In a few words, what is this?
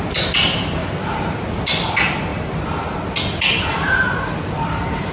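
clicks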